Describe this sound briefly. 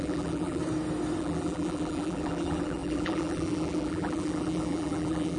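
Diesel engine of a JCB 3DX Eco backhoe loader running steadily while the backhoe digs soil, with a few faint brief knocks.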